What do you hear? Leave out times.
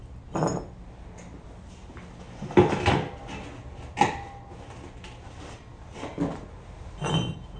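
Firebricks being set into the bottom of a steel barrel: a run of separate hard knocks and clinks of brick on brick and on the drum.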